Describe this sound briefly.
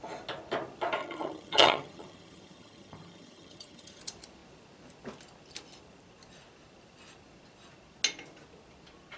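Steel parking-brake linkage parts (cable hardware and a lever bracket) clinking and rattling as they are handled and fitted to the frame, in scattered clusters of sharp metallic clicks with quieter gaps between.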